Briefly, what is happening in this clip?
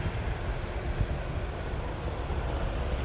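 Road traffic and vehicle engine noise heard from a moving vehicle, with a low rumble.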